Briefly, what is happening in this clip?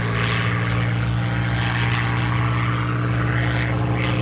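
P-51D Mustang's Packard Merlin V-12 engine running as the fighter passes overhead.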